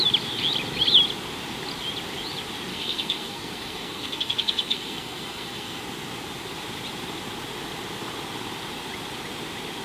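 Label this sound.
bird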